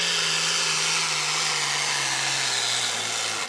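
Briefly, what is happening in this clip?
Outlaw farm pulling tractor's diesel engine running flat out under load down the pull track, a steady engine note over a wide roar.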